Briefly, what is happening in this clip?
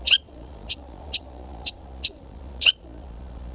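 Red squirrel calling.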